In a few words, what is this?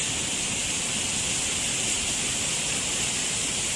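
rain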